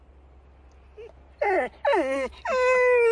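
Yellow Labrador retriever whining and moaning in three drawn-out calls starting about a second in, the middle one falling in pitch and the last held steady, as if answering when spoken to.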